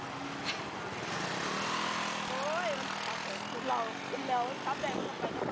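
Motor scooter engine running as it rides off and along the street, with a steady hum under road and wind noise. Voices speak briefly in the middle.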